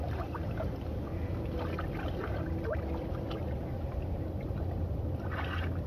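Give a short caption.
A steady low rumble.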